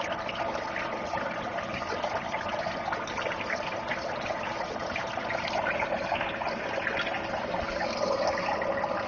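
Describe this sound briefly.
Water churning and splashing steadily through a homemade fluid bed gold concentrator, driven by a 1,000 gallon-per-hour pump.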